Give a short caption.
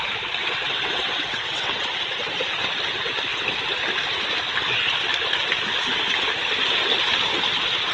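A dense shoal of pangas catfish (striped catfish) thrashing and splashing at a pond's surface, a continuous wash of churning water.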